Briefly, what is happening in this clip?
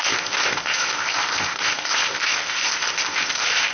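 A Doberman eating dry kibble from a stainless steel bowl: crunching, with the kibble clattering against the metal. The clatter comes in dense spells, two of them louder, with quieter gaps between.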